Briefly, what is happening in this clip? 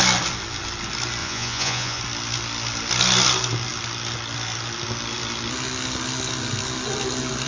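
Large black carpenter bee buzzing steadily as it flies against a window pane, its wingbeat a low, even hum.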